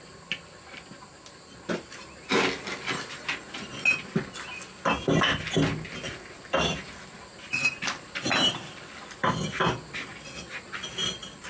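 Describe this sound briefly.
Hollow red clay bricks clinking and knocking against one another as they are handled and stacked, in irregular bunches of clatter with pauses between.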